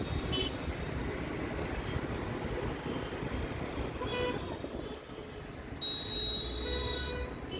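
Busy road traffic running steadily, with vehicle horns honking: a short honk about four seconds in, then a longer, louder one about five and a half seconds in that lasts around a second and a half.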